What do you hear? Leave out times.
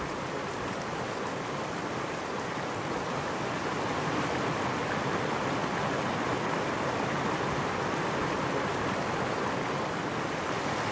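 Mountain stream rushing over rocks and small cascades, a steady water rush.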